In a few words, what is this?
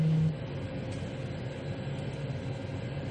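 machine hum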